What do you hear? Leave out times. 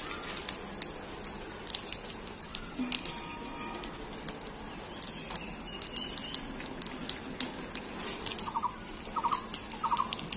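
Water jetting from a hose onto tractor bodywork and the wet ground: a steady hiss with many small spattering splashes. Short chirps, like a small bird's, come and go behind it.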